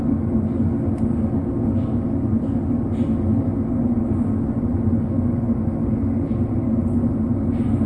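Steady low background hum of room noise, with a few faint ticks.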